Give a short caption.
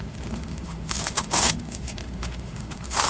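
Plastic shrink-wrap on a CD jewel case being torn open and crinkled.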